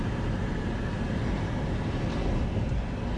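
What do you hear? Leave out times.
Steady road noise inside a car's cabin at highway speed: tyres on the pavement and the engine running, mostly a low rumble.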